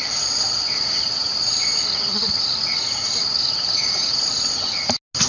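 Insects chirring steadily in the forest, a continuous high-pitched drone with fainter repeating chirps underneath. After a brief dropout near the end, rustling and crunching in dry leaf litter.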